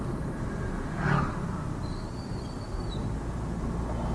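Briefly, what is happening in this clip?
Steady low rumble of engine and tyre noise from a vehicle driving along a road.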